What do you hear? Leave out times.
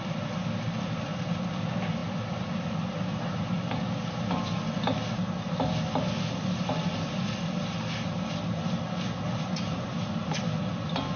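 Stir-frying in a carbon-steel wok: a wooden spatula scraping and turning noodles and shredded meat while they sizzle, over a steady low hum.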